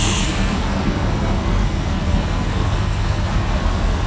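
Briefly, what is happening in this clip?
Steady low rumble of road traffic.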